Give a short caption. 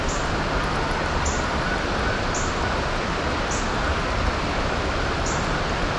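Steady outdoor river ambience: an even rushing hiss.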